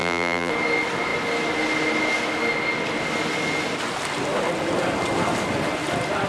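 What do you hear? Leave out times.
Ship machinery in a harbour: a steady high-pitched whine over a continuous low rumble.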